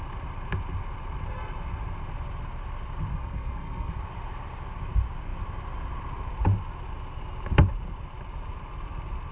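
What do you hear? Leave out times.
Idling city traffic at a stop, with a motorcycle idling among the cars.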